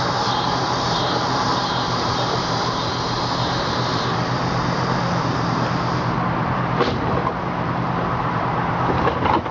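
Two 24-volt wheelchair motors driving a Dalek prop: a steady electric motor hum and whir. A higher hiss in the sound drops away about five and a half seconds in, and a few sharp clicks follow near the end.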